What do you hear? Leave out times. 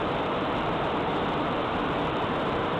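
Steady, loud industrial machinery noise at a DUCON condensate power pump installation: an even rush with no rhythm and no change in level.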